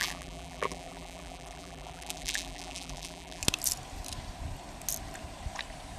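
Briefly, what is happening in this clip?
Loose freshwater pearls clicking together in a hand and against an open freshwater mussel shell: scattered small clicks and taps.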